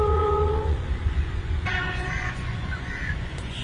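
Passenger train coach running slowly along the track with a steady low rumble, while a multi-note train horn sounds for about the first second and cuts off.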